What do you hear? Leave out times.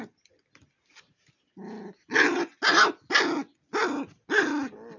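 Himalayan sheepdog (Gaddi) puppies growling and yapping aggressively while being handled. The calls are short and sharp and come in three bouts separated by short pauses.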